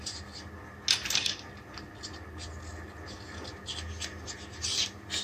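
Tail cap of a C8+-style metal flashlight being screwed onto its body to close the battery tube: a series of short, dry scraping rubs of threads and fingers on the knurled tube. The loudest rub comes about a second in, with more around four to five seconds.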